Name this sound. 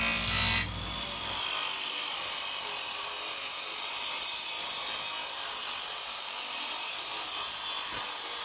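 miter saw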